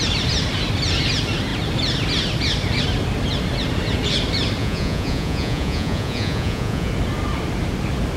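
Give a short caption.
Rose-ringed parakeets calling.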